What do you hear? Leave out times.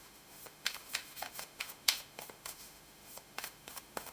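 Tarot cards being shuffled by hand: soft, irregular flicks and slaps of the cards against each other.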